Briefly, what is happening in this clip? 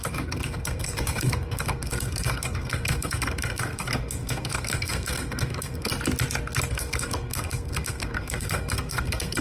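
Continuous fast typing on a HUO JI E-Element Z-88 mechanical keyboard with clicky blue switches, a dense, unbroken stream of key clicks.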